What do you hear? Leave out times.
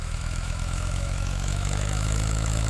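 Diesel engines of two Mahindra tractors working under load, towing a trailer loaded with sugarcane.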